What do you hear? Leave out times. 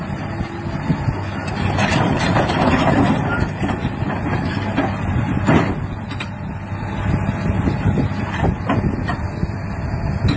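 Hitachi crawler excavator running under load as it shoves a large stone block into a dump truck's bed. Heavy knocks and scraping of stone on steel ring out over the engine.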